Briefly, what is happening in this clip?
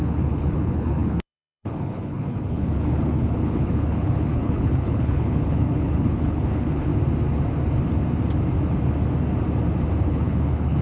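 Steady cabin noise of a jet airliner in flight.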